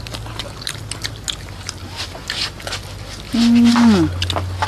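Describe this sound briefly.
Close-up eating sounds: crispy deep-fried chicken legs being bitten and chewed, with many short sharp crunches and crackles.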